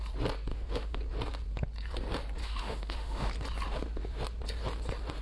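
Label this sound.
ice chewing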